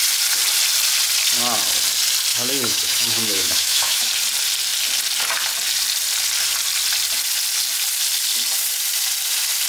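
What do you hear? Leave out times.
Whole fish shallow-frying in soybean oil in a pan: a steady sizzle of hot oil, with a few scrapes and taps of a metal spatula nudging the fish so it doesn't stick.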